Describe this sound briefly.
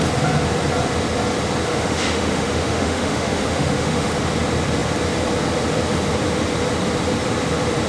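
Inside a KiHa 40 series diesel railcar running along the line: a steady drone of the underfloor diesel engine and wheels on rails, with a constant hum and a few light knocks.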